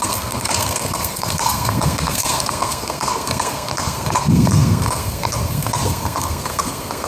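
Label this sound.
horse hooves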